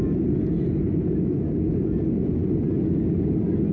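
Steady low rumble of a Boeing 737's jet engines and rushing air, heard from inside the passenger cabin during the climb after takeoff.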